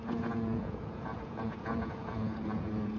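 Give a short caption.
A moped's small engine running under way, recorded on a phone with heavy wind rush on the microphone.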